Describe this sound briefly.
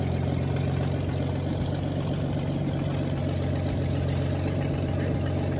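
Lincoln Zephyr flathead V12 engine on a test stand, running steadily at an even idle.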